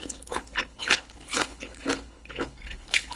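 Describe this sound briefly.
Close-miked eating sounds.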